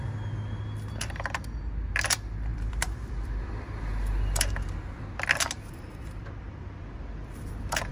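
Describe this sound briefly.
Scattered metallic clinks of a socket wrench and extension as a spark plug is turned down onto a compressible copper washer, over a low steady rumble.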